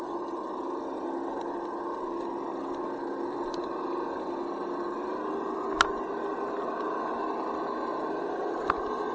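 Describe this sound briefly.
Traxxas TRX6 6x6 RC crawler's electric motor and geared drivetrain whining steadily as it crawls over rocks and roots, the pitch wavering slightly with throttle and load.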